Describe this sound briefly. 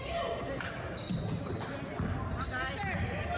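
Basketball bouncing on a hardwood gym floor during play.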